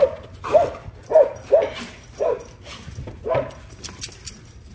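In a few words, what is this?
dog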